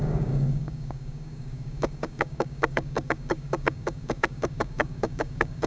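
Diesel switcher locomotive running with a steady low hum, hauling a hot-metal train of torpedo cars. About two seconds in, a rapid, even clicking starts up, about five clicks a second, and carries on over the hum.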